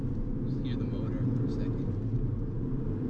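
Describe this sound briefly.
Car engine and road noise heard from inside the cabin while driving: a steady low drone, with the engine pitch drifting up and down a little a few times.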